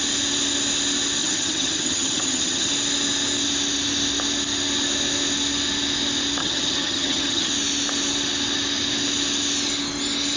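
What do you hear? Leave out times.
TIG welding arc buzzing and hissing steadily, unbroken, as a crack in an exhaust header flange is welded with steel filler rod.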